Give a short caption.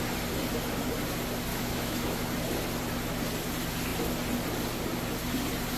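Steady hum and water hiss of aquarium pumps and filters running, with no change in level.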